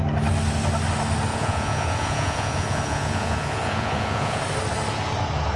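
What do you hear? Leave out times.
Loud, steady deep rumble of the volcano show's eruption effect played over loudspeakers.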